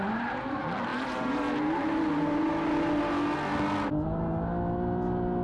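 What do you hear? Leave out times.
Nissan 370Z drift car's engine revving hard, its pitch swinging up and down as the driver works the throttle, with the tyres squealing and skidding through two long slides, heard from inside the cabin.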